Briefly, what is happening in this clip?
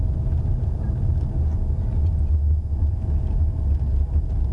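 Cabin noise inside a Boeing 767-400 rolling on the ground after landing: a loud, steady low rumble from the engines and the wheels on the pavement, with a thin steady whine above it.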